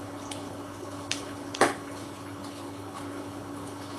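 Mustard, cumin and fenugreek seeds and sliced shallots sizzling in hot oil, with a few sharp pops as the seeds begin to splutter; the loudest pop comes about two seconds in. This is the tempering stage, when the oil is hot enough for the mustard seeds to crackle.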